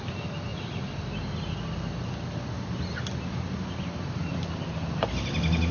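Outdoor street ambience: a steady low rumble with birds chirping. Near the end come a couple of sharp knocks and louder handling noise as the camera is reached for, with a fast run of chirps over it.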